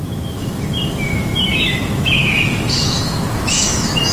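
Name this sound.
birds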